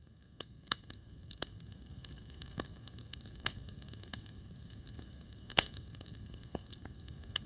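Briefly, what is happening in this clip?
Wood campfire burning, crackling with irregular sharp pops and snaps over a soft steady background.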